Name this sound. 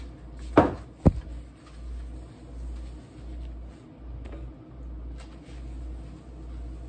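cooking spray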